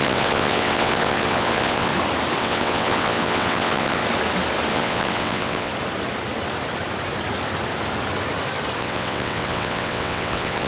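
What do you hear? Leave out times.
Muddy floodwater of a rain-swollen creek rushing and cascading over rocks, a steady loud din of water.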